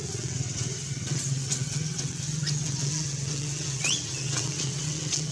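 An engine running steadily with a low, rapidly pulsing hum. A few brief high squeaks come over it, one about three and a half seconds in rising in pitch.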